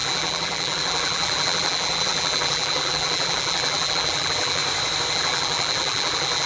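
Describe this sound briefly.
Water pump motor running steadily, filling the pool through a hose, with a constant high whine over the drone.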